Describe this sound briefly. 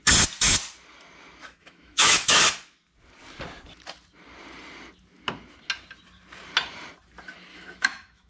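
Hand tools and hardware being handled in close work on a motorcycle frame: irregular clicks, taps and scraping of a ratchet, sockets and bolts.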